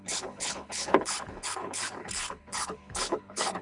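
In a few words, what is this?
ratchet wrench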